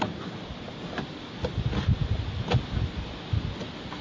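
Knife clicking against a cutting board as a smoked duck is carved and pulled apart by hand: a few sharp clicks, the loudest just after the start, with dull low thumps of the meat being handled in the middle, over a steady hiss.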